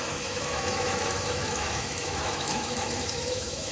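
Jangiri batter sizzling faintly as it is piped in a ring into hot frying oil, with small crackles.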